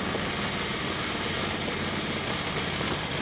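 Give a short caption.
A car's engine running steadily and its tyres rolling over an unpaved gravel road, heard from inside the car: a low drone under a constant rushing noise.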